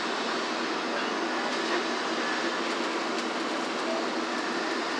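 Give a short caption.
Stick-welding arc burning steadily with a continuous crackling sizzle as an Excalibur electrode is run along the joint.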